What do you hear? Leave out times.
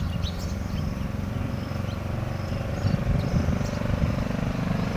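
Outdoor background noise: a low rumble that grows louder through the clip, with faint short high chirps and a faint, broken high trill.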